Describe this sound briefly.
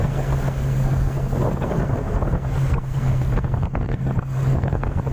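An inflatable boat's outboard motor running steadily under way, a constant low hum, with wind buffeting the microphone.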